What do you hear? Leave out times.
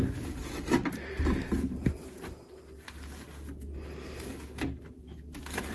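Metal spoon scraping and clicking as damp Excavator clay is scooped and pressed down onto mesh in a glass enclosure.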